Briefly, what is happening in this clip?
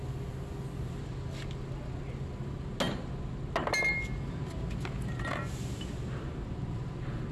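Hammer striking a steel Kenter shackle to tap its parts into place in the chain link, with sharp metallic clinks.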